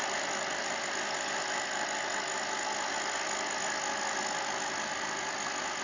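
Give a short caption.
Massey Ferguson 185 tractor's four-cylinder diesel engine running steadily while it tills a flooded paddy field with a rear rotary tiller.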